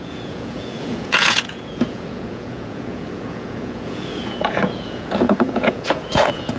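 Fishing lures and clear plastic tackle box compartments clicking and rattling as they are handled and sorted, with one louder clatter about a second in and a run of light clicks near the end.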